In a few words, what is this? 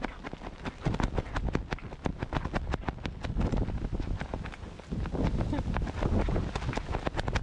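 wind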